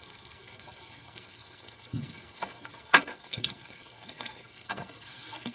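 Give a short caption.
Water trickling from a hose into a steel basin.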